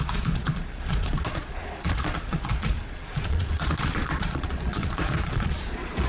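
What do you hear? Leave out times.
Computer keyboard typing: a fast, irregular run of faint key clicks as a line of text is typed, over a low steady hum.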